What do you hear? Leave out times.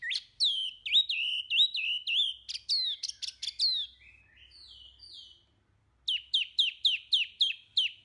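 A caged wambi songbird singing loud, rapid phrases of sharp chirping notes, many sliding down in pitch.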